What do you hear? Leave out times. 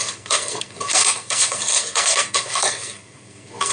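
Metal utensil stirring mashed potato in a stainless steel saucepan, scraping and knocking against the pan's sides in a run of irregular clinks and scrapes.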